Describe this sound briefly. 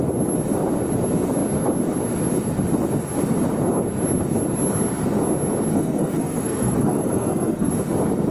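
A radio-controlled model jet's small turbine engine running as the plane taxis: a steady jet rush with a thin, very high-pitched whine on top.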